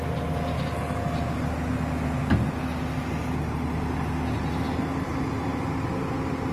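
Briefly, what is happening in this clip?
JCB 205 tracked excavator's diesel engine running steadily.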